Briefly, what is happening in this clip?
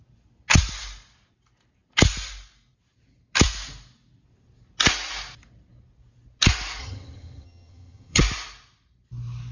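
The bolt of an MP5-style HK rifle slamming forward as its charging handle is released from the locked-back notch, cycled again and again.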